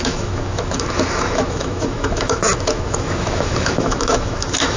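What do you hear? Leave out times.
Small clicks, ticks and scrapes of a precision screwdriver turning small screws into plastic model-kit parts, with an occasional sharp tap of a part or tool on the table.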